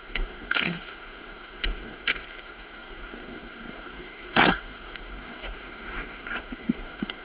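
Ice axes striking into waterfall ice during a climb: a few sharp hits, the loudest about four and a half seconds in and a strong one about half a second in, with lighter clicks and taps between.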